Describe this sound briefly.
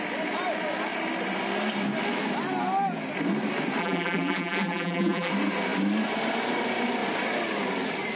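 Off-road 4x4 engine revving in repeated rising and falling surges as the vehicle works its way up a muddy track.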